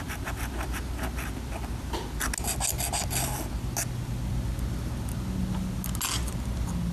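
Fine metal tweezer tips scraping and picking dried superglue off an Apple Watch Series 4 frame: faint rapid scratching, a louder run of scrapes about two seconds in, and one sharp scrape near the end.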